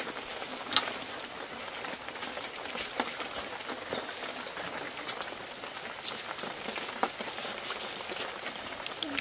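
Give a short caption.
Light rain pattering, with many small drops ticking and a few sharper ticks.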